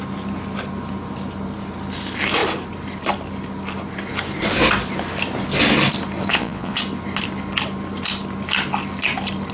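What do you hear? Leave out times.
A person biting into and chewing a slice of pizza close to the microphone, with crunches of the crust.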